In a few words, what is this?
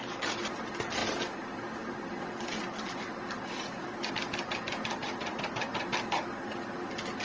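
paper packet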